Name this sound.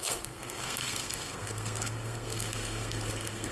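slime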